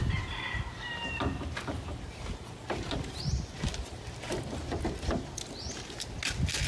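Light clicks and knocks from hand work on a gate lock, with a bird calling three times.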